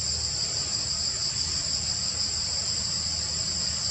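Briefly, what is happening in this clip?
Steady, unbroken high-pitched insect chorus in two overlapping pitches, over a low rumble.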